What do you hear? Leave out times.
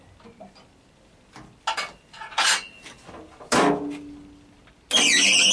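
Clicks and knocks from handling the mill drill's controls.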